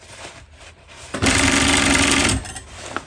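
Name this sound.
sewing machine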